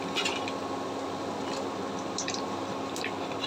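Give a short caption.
Oil sizzling steadily in a frying pan as fried potato-and-flour rolls are lifted out, with a few scattered sharp clicks.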